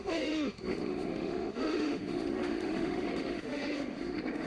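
Koala bellowing: a short rough call, a brief break, then one long steady call with a rapid rasping pulse.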